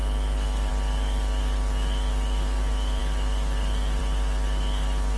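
Steady electrical mains hum, a low drone with evenly spaced overtones and a thin buzz above it, in the recording's signal.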